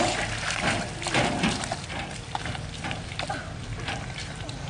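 A metal wheelbarrow is pushed through soft pond mud, its frame and wheel clattering and squeaking in short clicks. The clicks are thickest in the first couple of seconds and grow sparser after.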